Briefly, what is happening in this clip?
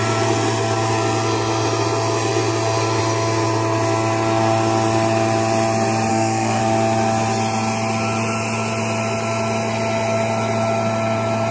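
Cifarelli MB90 backpack power mist-blower running steadily while spraying: the two-stroke engine's drone with the rush of air from its blower and nozzle, holding an even pitch and level.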